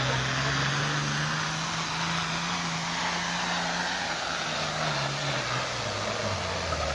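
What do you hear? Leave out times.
Heavy super stock diesel pulling tractor under full load dragging a sled.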